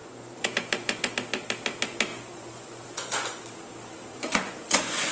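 A quick run of about a dozen sharp taps against the food processor's plastic bowl, then a few knocks as its lid goes on. Near the end the food processor's motor starts and runs steadily, blending black bean dip.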